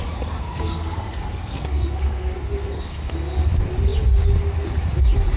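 Birds chirping faintly, with a low repeated cooing typical of a dove in the middle seconds. Underneath runs a low rumble that grows stronger, with some dull thumps, in the second half.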